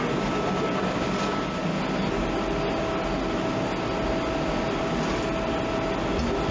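Steady hum of shipboard machinery and ventilation in a waste-processing space, with a steady whine over it, and a short clunk near the end.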